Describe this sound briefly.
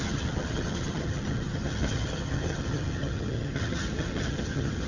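A double-stack container freight train rolling past: steel wheels rumbling and clattering on the rails, loud and steady throughout.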